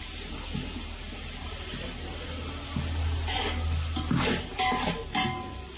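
Chopped vegetables sizzling in oil in a large metal pot as they are stirred with a spatula. From about three and a half seconds in come sharp scrapes and knocks of the spatula against the pot.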